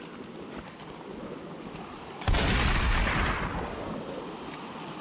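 Ocean surf washing against shoreline rocks, with one wave crashing hard on the rocks about two seconds in, very loud and sudden, then hissing away over a second or so.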